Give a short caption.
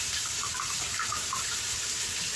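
Melted beeswax ladled into a mesh screen strainer: faint dripping and trickling, with light scattered clicks of the metal ladle against the strainer.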